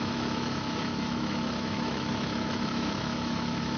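2021 Mercury 2.5 hp four-stroke outboard motor running steadily under way, pushing a fishing kayak, with an even hum that holds one pitch.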